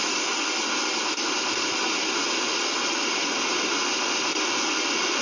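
Spirit box radio static: a steady hiss of white noise, held at an even level.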